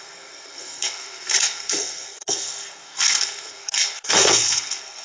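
A series of about eight irregular, sharp clicks and light knocks with quiet in between. The loudest, a little over four seconds in, has a dull thud under it.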